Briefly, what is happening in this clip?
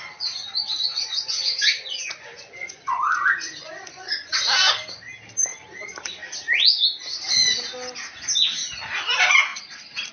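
Parrots squawking.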